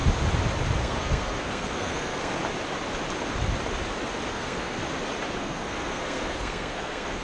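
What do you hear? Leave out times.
Fast river rushing over rapids: a steady, even noise of running water.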